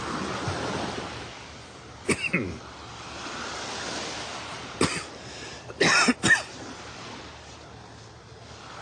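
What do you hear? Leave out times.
A man coughing in short fits of two or three coughs.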